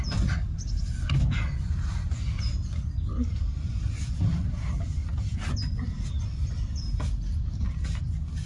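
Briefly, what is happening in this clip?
Outdoor ambience of birds chirping in short, scattered calls over a low steady rumble, with a few dull thumps.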